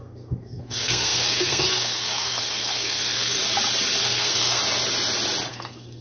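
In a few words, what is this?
faucet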